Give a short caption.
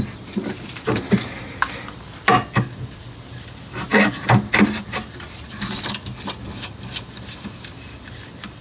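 Hand-handling noises of metal tools at a stopped lathe: a series of irregular clicks and clunks as a steel rule, the chuck and a dial indicator are handled.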